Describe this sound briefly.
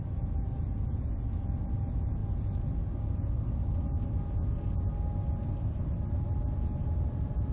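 Shanghai Maglev train heard from inside the passenger cabin: a steady low rumble with faint whining tones that slowly rise in pitch as the train gathers speed.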